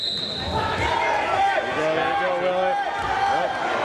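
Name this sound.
whistle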